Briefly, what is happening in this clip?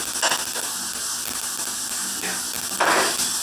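Steady low electrical hum under scattered faint clicks and a few louder knocks from hands handling kitchen things while food is prepared in a plastic bowl.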